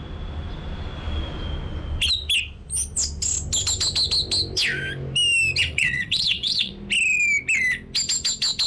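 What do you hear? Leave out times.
Orange-headed thrush singing loudly in bursts: whistled notes that slide downward, mixed with rapid chattering clicks, with short pauses between phrases. A low hum runs underneath.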